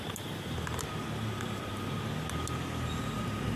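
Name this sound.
vehicle engine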